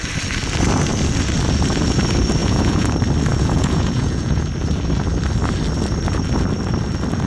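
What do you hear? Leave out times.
Steady rushing wind noise on the microphone of a camera carried along by a Gotway MSuper3 electric unicycle riding a gravel path, with its tyre rolling over the gravel.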